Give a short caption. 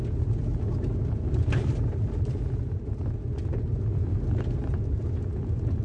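Steady low rumble of a car driving on a wet dirt road, heard from inside the cabin: tyre and engine noise, with a couple of faint ticks.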